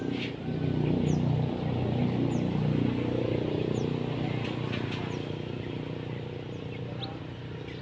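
A passing motor vehicle's engine hum, swelling about half a second in and then slowly fading away, with small birds chirping in short high notes over it.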